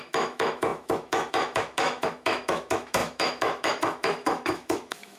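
Stone pestle pounding wet seasoning of scallions, garlic and thyme in a stone mortar, grinding it to a paste. The strikes come fast and even, about five a second, and stop about five seconds in.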